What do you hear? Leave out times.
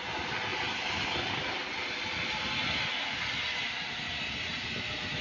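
Helicopter lifting off and flying away: a steady engine and rotor noise at an even level, with an uneven low rumble underneath.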